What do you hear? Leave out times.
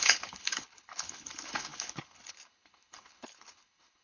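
Cardboard and packaging crinkling and tearing as a door of a cardboard toiletry advent calendar is opened by hand, in three bouts with short quiet pauses between.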